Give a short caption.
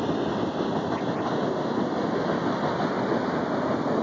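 Freight train cars rolling past close by: a steady rumble of steel wheels on the rails.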